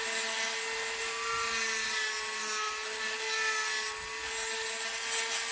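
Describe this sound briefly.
Small table-mounted router running at high speed with a steady whine, its bit cutting along the edge of a white plastic sheet.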